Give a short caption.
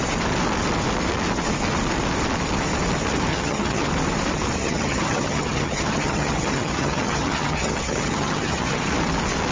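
Steady rushing noise of a moving train heard from inside the coach: wheels running on the rails together with wind, even and unbroken, with no distinct clickety-clack standing out.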